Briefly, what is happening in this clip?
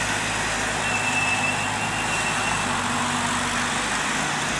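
Bobcat 331 mini excavator's diesel engine running steadily as it digs, its low hum stepping up and down as the arm works.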